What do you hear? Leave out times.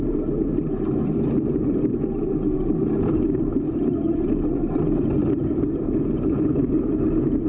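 Ultra4 off-road race car's engine running hard under load on the move.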